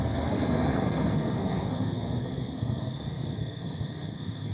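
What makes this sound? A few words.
vehicle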